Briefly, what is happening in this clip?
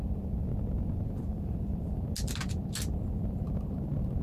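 Steady low hum of room noise, with about seven small, sharp clicks scattered through it from a make-up brush and a compact mirror being handled.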